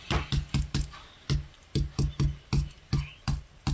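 Soft, faint taps of a paintbrush pouncing paint onto a small birdhouse, about three dabs a second in an uneven rhythm.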